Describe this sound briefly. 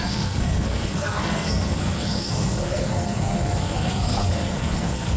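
Outdoor marsh ambience: a steady high-pitched insect drone with scattered short bird chirps, over a low background rumble.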